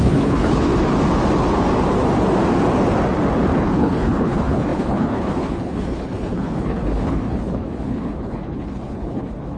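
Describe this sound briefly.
Space Shuttle launch.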